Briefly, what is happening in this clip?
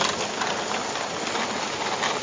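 Hornby OO gauge model of an EWS Class 60 locomotive hauling coaches along the track: a faint steady running hum with a few faint scattered clicks.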